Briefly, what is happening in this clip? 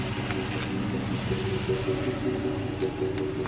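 2005 GMC Yukon's V8 engine idling steadily.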